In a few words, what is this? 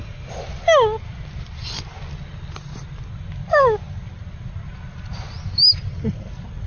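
bird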